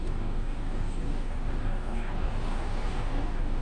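Steady road noise heard from inside a moving car: a low rumble of engine and tyres.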